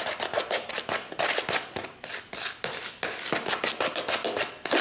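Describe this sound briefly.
Bleach powder and cream developer being stirred into a stiff paste in a plastic container.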